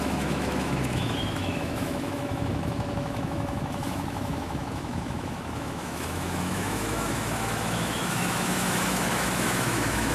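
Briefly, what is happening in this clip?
Kubota compact tractor's diesel engine running under load as it pulls a rotary tiller through paddy mud. Its pitch steps up and down several times.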